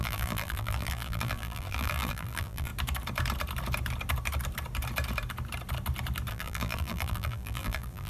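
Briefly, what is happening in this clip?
Fast continuous typing on a KBDFans Tofu 60% mechanical keyboard: its PCB is mounted on rubber o-rings, it has a carbon fiber plate, unmodded Aliaz 60g silent tactile switches and GMK keycaps. Quick, overlapping keystroke clacks with a few short pauses, picked up by a phone microphone.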